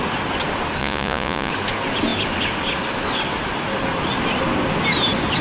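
Birds chirping over a steady background hiss, with a quick trill of rapid, evenly spaced notes near the end.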